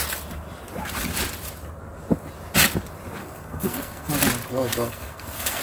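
Low, indistinct voices talking, with a few brief rustles or knocks, one about three seconds in.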